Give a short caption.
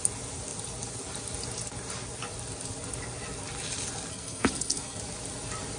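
Donut dough frying in shallow oil in a cast iron skillet: a steady low sizzle, with several short, louder bursts of sizzling as donut holes are dropped into the hot oil.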